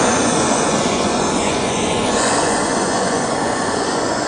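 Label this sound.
gas torch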